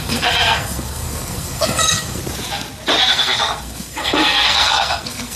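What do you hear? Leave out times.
Goat kids bleating over and over, a dozen or so high, wavering calls from several kids, some overlapping.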